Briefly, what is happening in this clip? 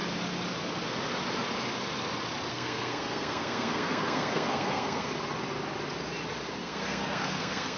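Street traffic going by: motor tricycles and cars pass on the road in a steady engine drone that swells briefly as vehicles come close.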